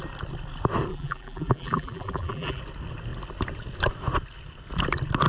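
Choppy sea water sloshing and slapping against a camera held at the surface, with irregular splashes all through and a low rumble of wind and water on the microphone.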